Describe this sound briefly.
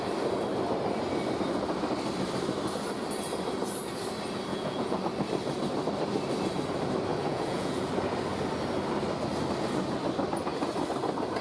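A mixed freight (manifest) train's cars rolling steadily past, wheels clicking over the rail joints in a continuous loud rumble.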